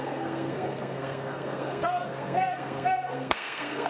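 A single sharp crack of a starting pistol about three and a half seconds in, the signal that starts a unicycle race. Short shouted calls come just before it.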